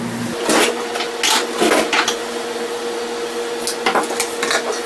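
Hands handling fabric and ribbon: a handful of short rustles and light clicks, scattered and clustered in the first half, over a faint steady hum.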